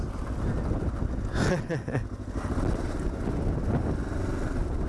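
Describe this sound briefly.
Trail motorcycle engine running as the bike rides a gravel track, with wind rumbling on the microphone.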